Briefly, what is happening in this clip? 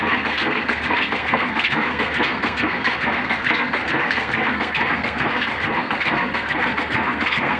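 Old Ruston Hornsby horizontal diesel engine running at a steady speed, its flywheels turning, with a fast, even beat.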